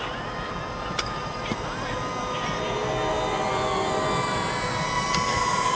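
Small DJI Neo quadcopter's propellers humming faintly at a distance, a thin steady whine that shifts a little in pitch and grows slightly louder toward the end.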